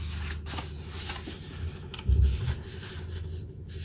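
Black cardstock rustling and flexing as it is handled and bent to fold it in half for a card base, with a few light clicks and a soft thump a little past halfway.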